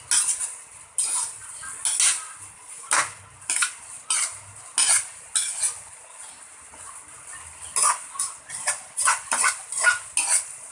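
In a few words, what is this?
spatula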